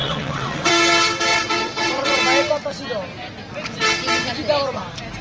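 A horn sounding one steady, unwavering note for about two seconds, starting about half a second in, with voices around it.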